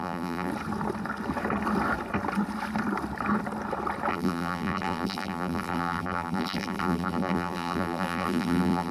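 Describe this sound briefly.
Seawater splashing and sloshing against a board-mounted action camera.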